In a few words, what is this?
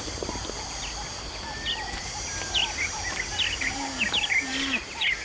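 birds and insects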